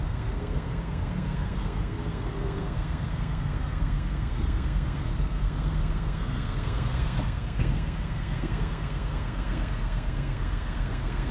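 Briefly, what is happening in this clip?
Diesel engine of a semi tractor pulling a curtainside B-train double trailer, running with a steady low rumble as the rig moves off.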